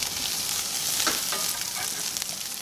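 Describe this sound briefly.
Beet cakes frying in hot oil in a cast-iron skillet, a steady sizzle, with scattered sharp clicks as they are turned with a slotted metal spatula.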